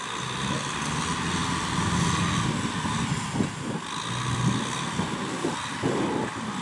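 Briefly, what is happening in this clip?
Kubota M6040SU tractor's diesel engine running steadily under load while its rear-mounted Maschio rotary tiller churns wet soil.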